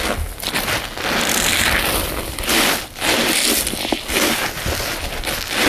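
Wet sponges squeezed by hand, loaded with a thick powder paste: a run of crackling squelches, one squeeze after another, the loudest a little past halfway.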